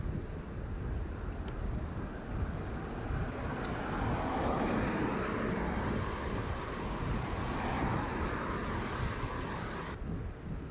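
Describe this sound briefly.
Wind rushing over the microphone of a moving bicycle, with road traffic alongside.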